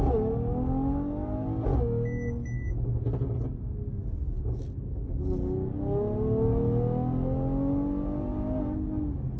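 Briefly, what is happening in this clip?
Mercedes-AMG GT 53's turbocharged inline-six accelerating hard.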